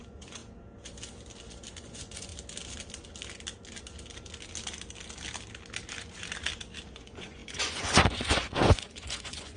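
Aluminium foil crinkling as it is folded and pressed by hand into a small tray: a steady run of light crackles, with a louder stretch of crinkling about seven and a half seconds in.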